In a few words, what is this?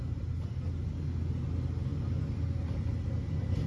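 train horn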